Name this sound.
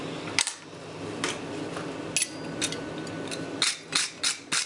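hammer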